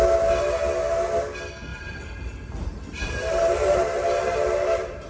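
Steam locomotive's whistle sounding two long blasts, each a held chord of several notes, as the train nears a road grade crossing, over the low rumble of the moving train.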